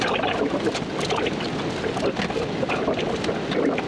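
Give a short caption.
Welding arc crackling steadily as the steel exhaust pipe is welded.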